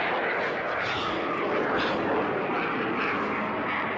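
Boom XB-1's three afterburning turbojet engines making a steady jet roar as the aircraft climbs away just after takeoff.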